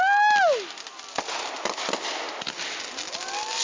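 Fireworks crackling with scattered sharp pops from a glittering star burst. At the start a spectator gives a loud drawn-out exclamation, rising and then falling in pitch, and a fainter one comes near the end.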